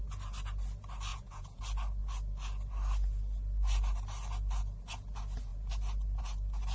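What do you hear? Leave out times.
A pen scratching across paper close to the microphone, writing in quick runs of strokes with short pauses between them, over a steady low hum.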